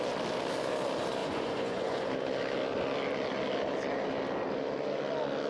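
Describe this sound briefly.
Several minimidget race cars' small engines running together, a steady buzz whose pitch keeps rising and falling as the cars accelerate and lift through the turns.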